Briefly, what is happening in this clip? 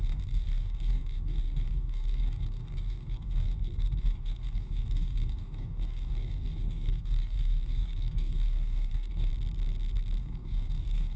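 Car cabin noise while driving steadily: a continuous low rumble of engine and tyres on the road surface.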